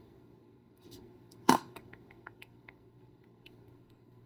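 Computer mouse handled at a desk: one sharp click a little under two seconds in, followed by a run of faint ticks about five a second, over a low steady room hum.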